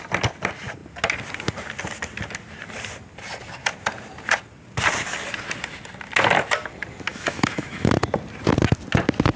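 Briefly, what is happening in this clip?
Hard plastic parts of a Shark Apex DuoClean vacuum being handled and fitted together by hand, with the motor off: irregular clicks, knocks and rattles of plastic on plastic.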